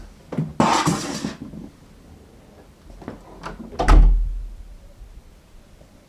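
Indoor handling noises: a few short knocks, a rustling clatter about a second in, then a heavy thud with a low boom a little after four seconds in.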